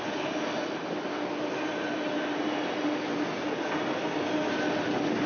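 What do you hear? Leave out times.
Autorack cars of a freight train rolling past close by: a steady rumble of steel wheels on rail with a held ringing tone from the wheels, and now and then a sharp click as wheels cross rail joints.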